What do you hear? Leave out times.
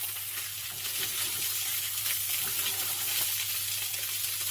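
Sea bass fillets frying in hot oil in a pan: a steady sizzle with fine crackling.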